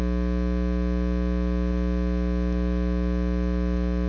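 Steady electrical mains hum from the sound system: a constant low buzz with a stack of higher tones above it, with no change throughout.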